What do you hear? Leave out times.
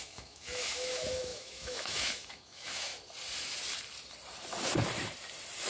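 A pitchfork raking up freshly cut alfalfa and tossing it into a wheelbarrow: repeated rustling swishes of the wilted hay.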